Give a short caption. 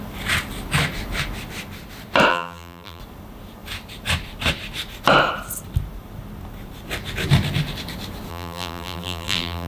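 Kitchen knife cutting the peel off an orange on a wooden cutting board: soft slicing and rustling of the peel, with a few sharp knocks as the blade or fruit meets the board.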